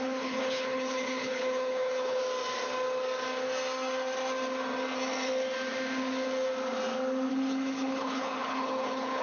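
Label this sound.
stick blender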